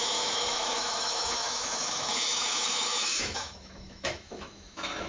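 Compressed air hissing loudly and steadily from the Sgm Sprinter train's pneumatic system, cutting off suddenly about three and a half seconds in. A few light clicks and knocks follow.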